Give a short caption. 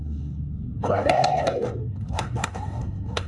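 A plastic toy train turntable being turned by hand, giving clusters of sharp plastic clicks as it rotates.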